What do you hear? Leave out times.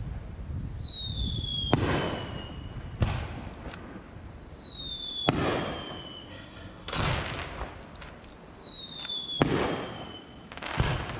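Japanese display fireworks going off.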